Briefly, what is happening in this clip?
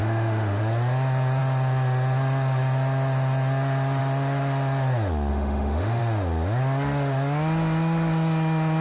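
Stihl MS880 two-stroke chainsaw with a 42-inch bar on an Alaskan mill, ripping lengthwise through an ash log at full throttle.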